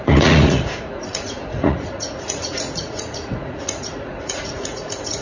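Grooming scissors snipping in quick small cuts, trimming the fur around a puppy's paw, several snips a second from about two seconds in. A single loud clunk about half a second in.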